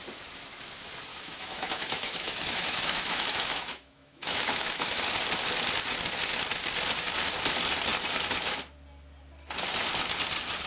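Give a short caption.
Electric motors and plastic gearing of a Lego Technic tracked rover running, a whirring with a fast, even clatter of the plastic tracks and gears.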